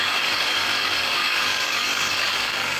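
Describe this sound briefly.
Single-phase high-pressure pump running steadily, its electric motor giving a steady hum under a loud hiss. It starts abruptly at full level.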